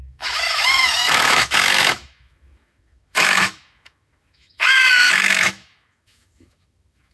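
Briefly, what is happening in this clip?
Cordless drill-driver driving screws into rough-cut lumber in about six short runs, the motor's whine rising and falling in pitch as each screw goes in. There are short pauses between the runs.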